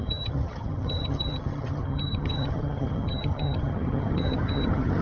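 Drone remote controller warning beeps, short high double beeps repeating about once a second while the DJI Mavic Air 2 returns home in strong wind, over a steady rumble of wind on the microphone that slowly grows louder.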